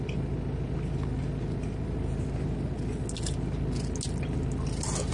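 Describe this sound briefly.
A person eating crackers close to the microphone.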